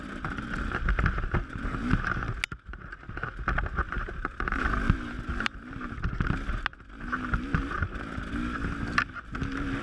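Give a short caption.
Dirt bike engine running as it is ridden over a rough singletrack trail, its pitch rising and falling again and again with the throttle. Wind and bumps jolt the microphone throughout.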